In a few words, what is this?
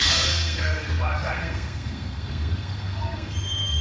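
barbell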